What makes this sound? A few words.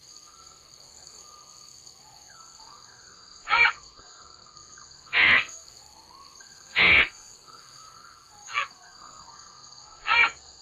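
bird of paradise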